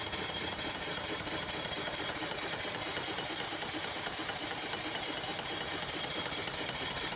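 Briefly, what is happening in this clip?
Small homemade single-cylinder steam engine on a vertical boiler running steadily, with a rapid, even exhaust beat over a steady hiss of steam.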